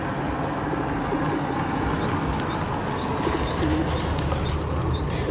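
Feral pigeons cooing, a few low soft coos over steady background noise, with faint high bird chirps joining in the second half.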